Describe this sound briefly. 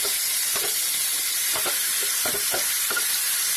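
Seasoned chicken pieces sizzling in hot vegetable oil in a nonstick pot: a loud, steady frying hiss.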